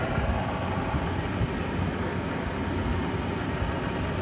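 Pentair MasterTemp 250 gas pool heater and its equipment running with a steady low hum during its start-up cycle, before the gas valve has opened.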